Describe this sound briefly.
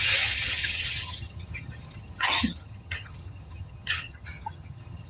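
Metal ring-light tripod stand being handled and adjusted.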